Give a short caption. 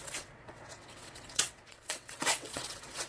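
Plastic Blu-ray case being handled and opened: crinkling plastic and a handful of sharp clicks.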